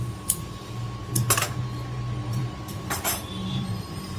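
Cotton blouse fabric rustling and a few short sharp handling sounds as cut pieces are laid out and lifted on a sewing table, over a steady low hum.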